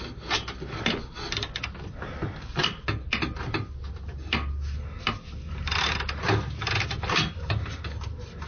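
Hand ratchet wrench clicking in irregular runs as a bolt is turned, with a few louder metallic knocks of the tool. A low steady hum runs underneath.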